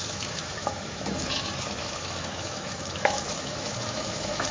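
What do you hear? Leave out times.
Wooden spoon stirring thick beef and turnip curry in a clay pot, with a steady faint sizzle of the masala frying in oil and a few light knocks of the spoon against the pot.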